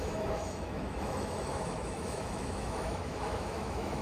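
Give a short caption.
Washington Metro Breda 3000-series railcar running along the track: a steady, loud rumble of wheels and running gear, with a faint high-pitched whine at times.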